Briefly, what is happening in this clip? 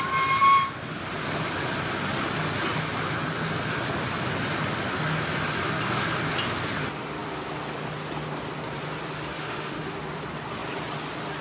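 Boat engines running with a steady low drone over the wash of choppy water.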